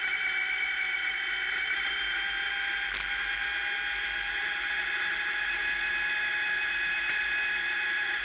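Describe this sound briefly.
Dirt-track sportsman race car's engine running steadily at low speed, heard from inside the cockpit as a steady high-pitched whine.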